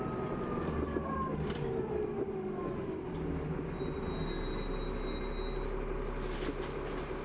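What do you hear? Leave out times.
Interior of a Transbus Trident double-decker bus under way, with steady engine and road noise and a drivetrain whine. The whine rises in pitch.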